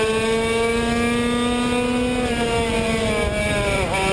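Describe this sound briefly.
Yamaha 100cc two-stroke kart engine at racing speed, heard onboard.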